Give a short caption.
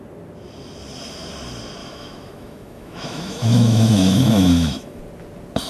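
A person asleep snoring.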